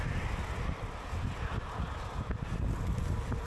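Wind buffeting the microphone of a cyclist's chest-mounted camera while riding at speed on a paved road, a steady low rumble. Two faint ticks about a second apart come in the second half.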